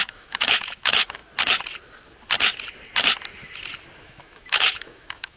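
Camera shutters firing single shots again and again: sharp clicks about half a second apart at first, then at uneven gaps, with a few fainter clicks near the end.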